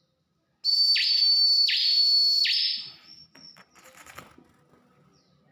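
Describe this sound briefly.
Bar-winged prinia (ciblek) singing.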